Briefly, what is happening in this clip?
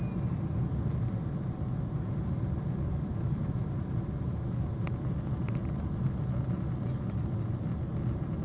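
Steady low rumble inside the cabin of a Boeing 777-300ER in flight: airflow over the fuselage and its GE90-115B engines, heard through the cabin wall.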